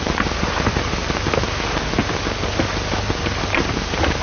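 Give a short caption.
Steady hiss and crackle of an old 1930s optical film soundtrack.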